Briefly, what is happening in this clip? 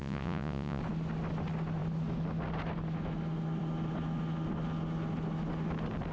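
Mercury outboard motor running at a steady speed with the boat under way, a constant-pitched drone, with wind buffeting the microphone.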